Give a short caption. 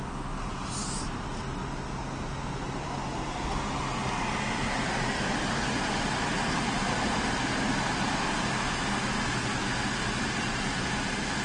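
Car engine idling, heard from inside the cabin.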